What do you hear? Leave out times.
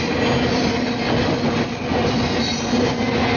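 Double-stack intermodal well cars rolling past close by: a steady rumble and rattle of steel wheels on rail, with brief high-pitched wheel squeals now and then and a few sharp clunks.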